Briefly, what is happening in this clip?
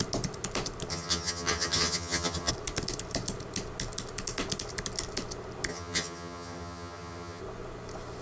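Typing on a computer keyboard.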